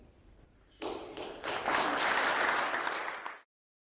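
A room of guests applauding, beginning about half a second in and swelling a moment later, then cut off abruptly by an edit.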